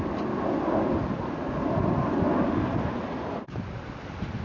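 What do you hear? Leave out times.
Wind buffeting the microphone.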